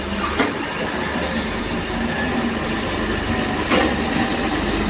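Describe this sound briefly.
Hitachi hydraulic excavator's diesel engine running steadily under load as it digs into a soil bank, with sharp knocks and clanks now and then.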